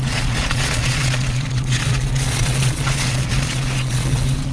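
Paper sandwich wrappers rustling and crinkling as they are handled and unfolded, in irregular short crackles, over a steady low hum from the car.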